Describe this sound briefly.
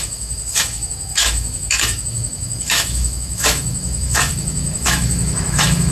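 Hoe working garden soil.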